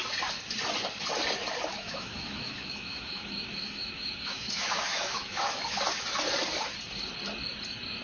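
Water running from an outdoor tap and splashing into a half-full metal bucket, against a steady, pulsing chirp of crickets.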